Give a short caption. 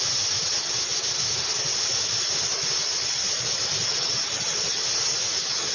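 Model-jet turbine engine running in flight with a steady high-pitched whine, heard from a camera on the airframe under heavy wind rush.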